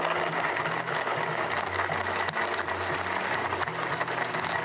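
Blendtec blender switching on abruptly and running at a steady high speed, crushing ice and blending yogurt into a shake.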